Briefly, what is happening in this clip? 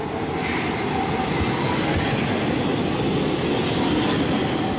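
Toyohashi Railway Mo 800 tram running on its rails.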